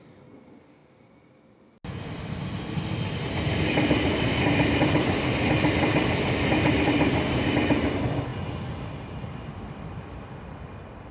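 Euskotren UT900 electric multiple unit passing close by: wheels rumbling and clicking on the rails with a steady hum, loudest as it goes past, then fading as it moves away. The first two seconds hold only a quieter train sound before the loud pass begins abruptly.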